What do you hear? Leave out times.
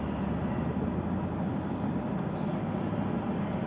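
Steady road and engine noise heard inside the cab of a moving vehicle: an even low rumble with a hiss above it.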